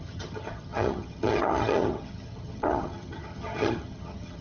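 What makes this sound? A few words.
wooden block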